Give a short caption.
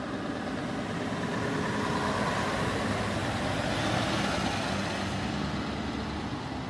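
Scania R580 V8 truck pulling a loaded low-loader, its engine running as it drives slowly toward and past.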